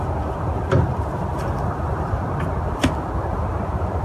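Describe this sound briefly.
A four-way cross lug wrench clinking on a wheel's lug nuts as they are tightened.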